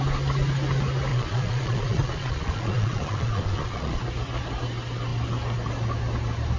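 Pontoon boat's motor running steadily while under way, a constant low hum with a rush of noise over it.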